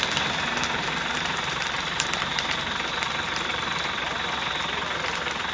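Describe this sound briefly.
Dry grass burning in a field fire: scattered sharp crackles and pops over a steady rushing noise.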